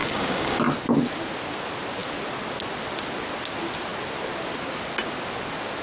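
Small clicks and taps of an open plastic inline cord switch and its wires being handled, with a louder double knock about half a second in as a screwdriver is set down on the workbench.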